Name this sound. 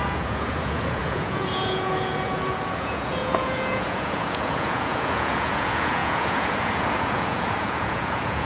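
siren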